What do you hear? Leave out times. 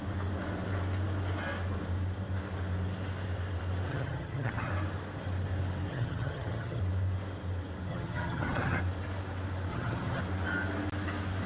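High-reach demolition excavator's engine running with a steady low hum, with sharp cracks and crunches as its jaws break up the concrete silo wall.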